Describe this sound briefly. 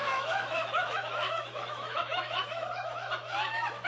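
Theatre audience laughing together.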